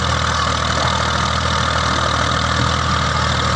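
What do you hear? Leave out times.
Massey Ferguson 240 tractor's three-cylinder diesel engine running steadily under load, hauling a fully loaded trolley.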